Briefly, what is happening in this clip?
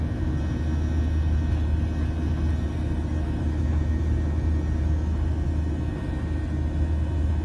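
Steady cabin noise of a Boeing 737-700 climbing after takeoff, heard from inside the cabin: its CFM56-7B turbofans and the rushing airflow make a deep, even rumble with a few faint steady tones above it.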